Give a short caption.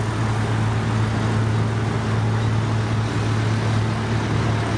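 Heavy diesel machinery running steadily: a road paver laying base course with a dump truck feeding its hopper, giving a low, even engine hum.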